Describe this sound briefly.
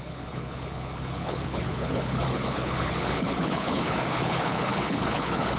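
Two-car Tsugaru Railway diesel railcar set passing close: the diesel engine hum grows louder as it approaches, the wheels clack over the rail joints as it goes by, and the sound fades as it moves away.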